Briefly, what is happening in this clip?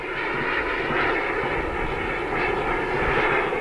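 Kingtech K85 G4 turbine of a 1.8 m Hangar9 MB-339 model jet in flight: a steady turbine whoosh that swells and fades as the jet moves around the sky.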